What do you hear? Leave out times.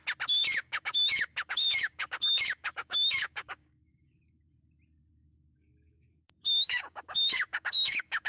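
Grey francolin (teetar) calling close by.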